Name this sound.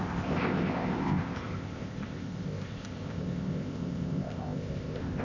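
engine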